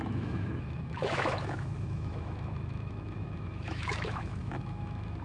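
Small waves lapping and washing up a sandy lakeshore, two short splashes over a steady low rumble.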